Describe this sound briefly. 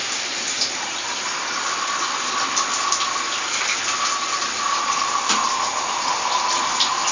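A few soft knocks and rustles.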